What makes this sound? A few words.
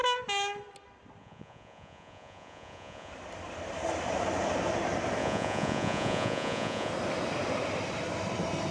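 freight train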